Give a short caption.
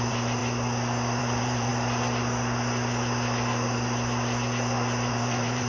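Steady night chorus of crickets trilling continuously, over a loud, steady low hum.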